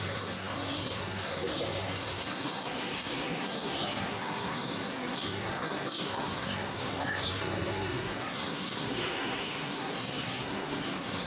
High Noon in Suburbia
..the family, the neighbors, their kids and the Easter Bunny.
ambience, Neubaugebiet, Baden-Wuerttemberg, neighborhood, Suburbia, Ostern, banlieue, Eningen, kids, High-Noon, ambiance, gardens, families, suburban, Easter, urban, suburbs, atmosphere, springtime, backyards, Stuttgart, bourgeoise-hood, field-recording, residential